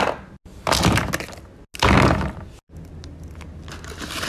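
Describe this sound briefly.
Crinkling plastic packaging: a candy wrapper and a holographic zip-lock bag handled and pushed into a plastic poly mailer, in several short bursts of rustling.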